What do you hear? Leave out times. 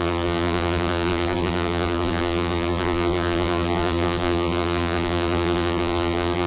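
Wishope corn combine harvester running steadily while it unloads shelled corn through its auger spout: an even mechanical drone with one constant hum.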